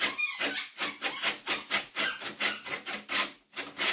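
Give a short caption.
Cordless drill with a flat wood bit boring into the edge of a solid wooden door to hollow out a mortice lock pocket.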